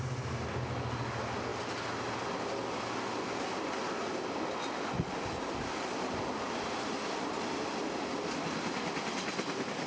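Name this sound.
freight train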